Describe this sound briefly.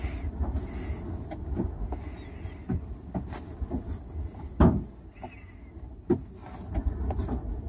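Kitten and puppy wrestling on blankets: soft rustling of fabric and fur with scattered light knocks and clicks.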